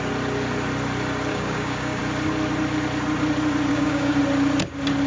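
Steady low hum of a running motor or engine, made of a few held tones. About four and a half seconds in it drops out briefly, followed by a single click.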